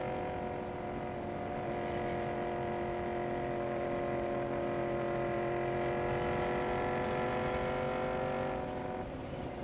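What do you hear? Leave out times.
Motorcycle engine pulling away from a stop, its note rising through about three gear changes in quick succession.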